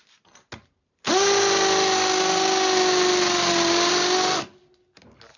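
Makita XPH10 cordless hammer drill hammer-drilling into a concrete block. It starts abruptly about a second in, runs at a steady whine over a loud grinding rattle for about three seconds, and stops sharply.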